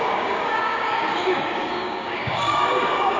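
Futsal match in an echoing sports hall: a steady din of players' and spectators' voices calling out, with the thud of a ball kick about two and a half seconds in.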